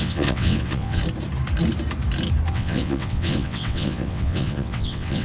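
Hand ratchet wrench clicking in short, uneven strokes while a bolt is turned into the engine block.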